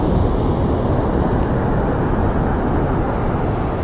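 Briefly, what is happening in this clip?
Water rushing steadily through a dam spillway under strong pressure, a continuous even rush without a break.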